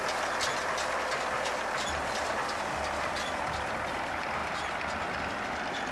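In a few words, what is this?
round baler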